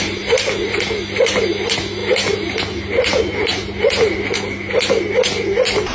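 A steady beat of sharp clicks or claps, about two a second, over a low steady hum.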